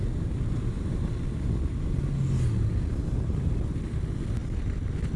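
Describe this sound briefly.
Honda NC700X's parallel-twin engine running steadily at road speed, mixed with wind rushing over the microphone.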